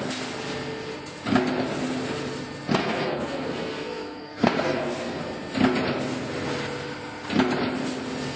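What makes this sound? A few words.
punch press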